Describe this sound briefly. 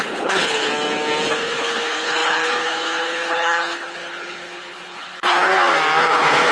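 Opel Astra rally car's engine revving hard as it passes and pulls away, the pitch climbing steadily through a gear and dropping sharply at each change.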